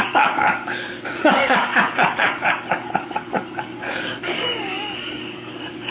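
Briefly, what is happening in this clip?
A person laughing in two runs of quick, rhythmic 'ha' pulses, the first short.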